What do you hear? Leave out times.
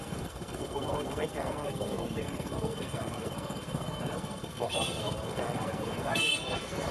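Motorcycle engine running steadily as it rides along a road.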